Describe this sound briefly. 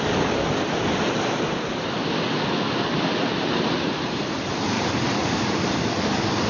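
Water from a small river waterfall and rapids rushing and splashing over large boulders, a steady loud rush of noise.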